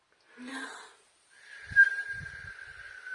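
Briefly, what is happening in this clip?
A woman whistling through her lips to imitate the wind.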